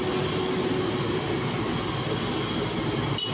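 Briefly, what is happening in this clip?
Heavy coach's diesel engine labouring uphill out of a hairpin bend.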